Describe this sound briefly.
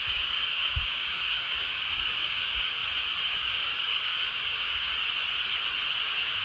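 Steady summer-night chorus of insects, a continuous high hiss without breaks. Faint low rumbles from wind on the microphone come and go underneath.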